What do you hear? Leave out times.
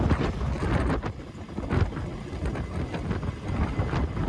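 Kamov Ka-32A helicopter's coaxial rotors and twin turboshaft engines running as it lifts a load on a long line and climbs away, with uneven gusts of rotor downwash buffeting the microphone.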